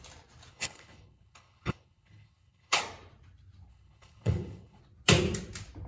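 A staple gun firing three sharp clacks, fastening kraft-faced fiberglass insulation to the wall framing, the first about two and a half seconds in and the next two closer together. Faint rustling comes before them.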